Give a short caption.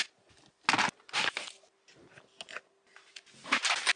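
Hands working on a tabletop, with irregular scraping, rubbing and clattering as a desk is wiped and small plastic pots of nail glitter in acrylic drawers are moved about.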